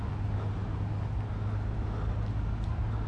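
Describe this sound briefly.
A car engine idling.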